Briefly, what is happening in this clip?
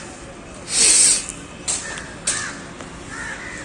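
Crows cawing now and then.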